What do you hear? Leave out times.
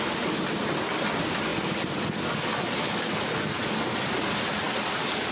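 Rough sea rushing and breaking along a sailing yacht's hull in a heavy swell, mixed with strong wind; a loud, steady rush with some wind buffeting on the microphone.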